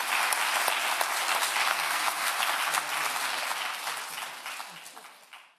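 Audience applauding, with many individual claps. The applause fades over the last two seconds and cuts off just before the end, with a few faint voices underneath.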